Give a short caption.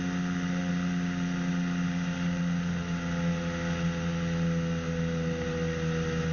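Engine and pusher propeller of a flying-boat microlight trike in cruising flight, a loud steady drone whose pitch drifts slightly up and down.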